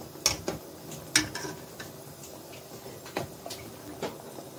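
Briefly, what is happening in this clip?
A metal spoon clinking and knocking irregularly against an aluminium pot while stirring boiling potatoes.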